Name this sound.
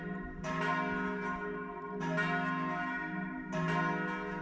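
church bell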